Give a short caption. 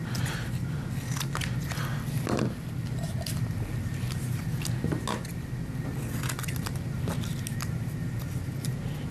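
Scissors snipping adhesive strips in half.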